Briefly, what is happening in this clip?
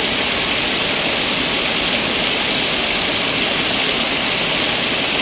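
Fountain water splashing and falling steadily, an even rush with no breaks.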